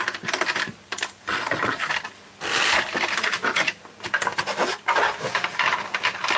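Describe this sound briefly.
Typing on a keyboard: quick, irregular key clicks in bursts, with short pauses between them.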